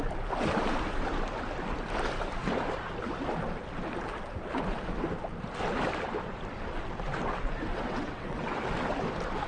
Soundscapes > Nature
lake shore-day-waves 1
Ambient recording in a lake shore. Medium wind. Some seagulls and dogs might be heard.